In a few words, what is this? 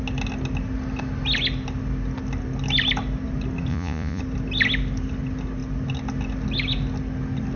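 budgerigar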